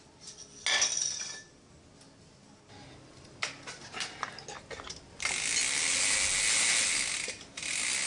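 Metal tools clicking and clinking on a mountain bike's crank and bottom bracket, with a loud metallic clatter about a second in. From about five and a half seconds, a long steady hiss of aerosol spray, broken briefly near the end.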